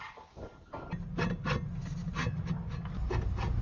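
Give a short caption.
Stainless steel jet pump impeller being worked onto its shaft inside the metal pump housing.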